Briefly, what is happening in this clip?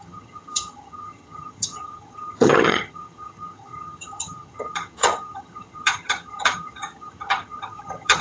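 Screwdriver driving a screw into the steel expansion-slot bracket of a PC case.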